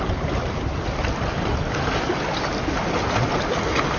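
Bay water washing and splashing over shoreline rocks in a steady rush, with wind buffeting the microphone in a low rumble.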